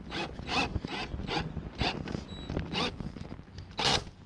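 Cordless DeWalt drill driving screws into a plastic pool-skimmer faceplate, a rasping whirr coming in short pulses about two and a half a second, with one louder burst about four seconds in.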